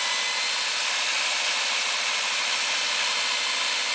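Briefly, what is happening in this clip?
KOR-IT K-806 electric core drill's 1500-watt motor running under load as its core bit, fed down on a drill stand, cuts into a concrete slab.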